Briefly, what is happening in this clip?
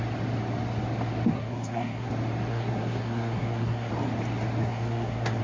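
Steady low hum of a parked Boeing 777-300ER's cabin air-conditioning and ventilation.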